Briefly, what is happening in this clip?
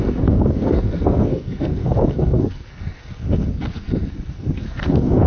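Wind buffeting the microphone in loud, rough gusts.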